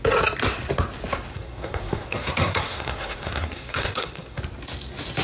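Cardboard box being opened by hand: flaps pulled apart and folded back, with irregular rustles, scrapes and sharp taps of cardboard.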